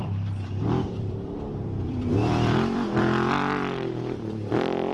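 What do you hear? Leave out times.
Trophy Truck race engines revving hard and passing at speed. Pitch climbs and falls through the gears over several separate passes, each starting abruptly.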